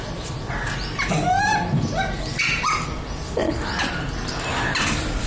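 A few short, high animal calls that rise and fall in pitch, spread over a few seconds.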